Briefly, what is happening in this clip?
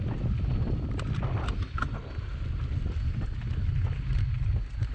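Wind buffeting the microphone of a camera riding on a mountain bike as it climbs a rocky dirt trail, a heavy steady rumble. Scattered clicks and rattles from the bike and its tyres over loose stones and dirt.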